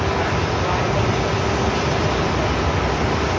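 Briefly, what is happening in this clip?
Steady, loud noise of bulk truck loading: dry bulk material pouring down loading chutes into open truck trailers, with the feeding conveyors running.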